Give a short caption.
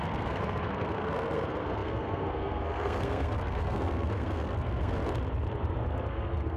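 Twin jet engines of F/A-18 Hornet fighters running loud and steady as the jets move along the runway. The level swells and eases slightly a few times.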